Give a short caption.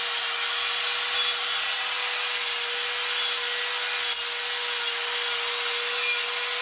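Electric die grinder running with a steady high whine, its half-inch coarse Saburrtooth flame burr rasping continuously into wood as it carves.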